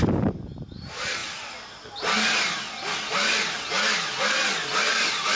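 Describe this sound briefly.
Cordless battery-powered leaf blower run in repeated short blasts.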